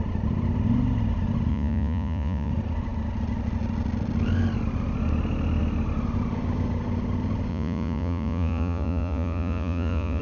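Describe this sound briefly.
Triumph Tiger 800's three-cylinder engine running under way, heard through a helmet camera, its note rising and falling several times with the throttle.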